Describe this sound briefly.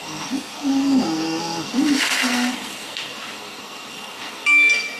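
Crinkly plastic bag of grated cheese rustling in short spells as cheese is sprinkled over a pie by hand.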